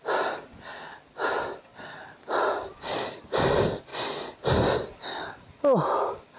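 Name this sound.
breathing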